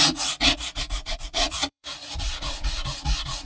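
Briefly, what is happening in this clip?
Hand-sanding bare knife steel with P400 sandpaper wrapped round a small rod, rubbed back and forth in scratchy strokes.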